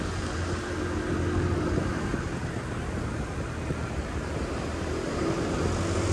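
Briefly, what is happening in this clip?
Motor scooter engine running steadily at riding speed, with tyre and wind noise and other scooters and cars passing on the road.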